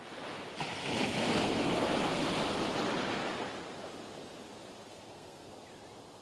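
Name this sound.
ocean waves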